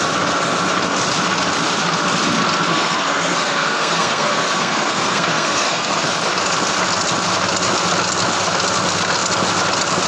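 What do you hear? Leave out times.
Small sheet-fed offset printing press, a Heidelberg GTO, running: a steady, dense mechanical clatter that holds at one level throughout.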